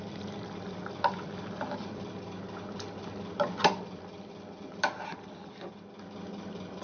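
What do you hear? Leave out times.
Squid adobo simmering in a pot with a steady, even hiss.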